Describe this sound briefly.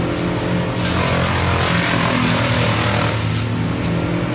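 Trailer-mounted wood chipper running steadily under load.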